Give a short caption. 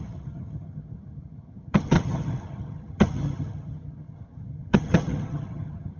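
Aerial fireworks shells bursting overhead.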